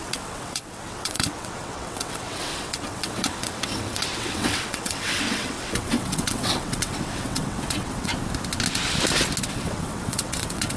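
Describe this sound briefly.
Kindling crackling and popping as it catches in a small titanium wood stove.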